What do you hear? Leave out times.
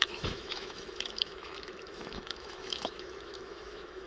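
Wet mud and muddy water squelching and sloshing around an arm working deep in a crab burrow, in scattered short wet bursts.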